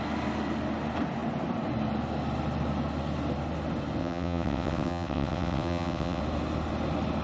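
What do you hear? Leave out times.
John Deere 9300 tractor's 12.5 L six-cylinder turbo diesel engine running steadily.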